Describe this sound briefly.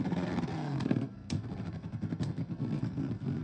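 Two tall Tornado-edition Metal Fusion Beyblades spinning in a plastic stadium: a steady whirring hum with many sharp clacks as the metal tops strike each other.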